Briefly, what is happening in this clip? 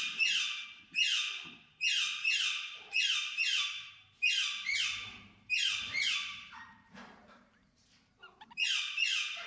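Rose-ringed parakeets calling inside a nest box.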